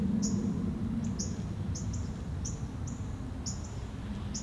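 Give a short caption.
Outdoor evening ambience at a field edge.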